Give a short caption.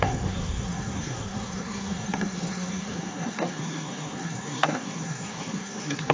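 Steady high-pitched insect chorus, with a few faint clicks and taps as small metal and plastic parts are handled close by.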